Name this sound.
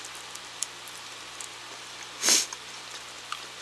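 chewing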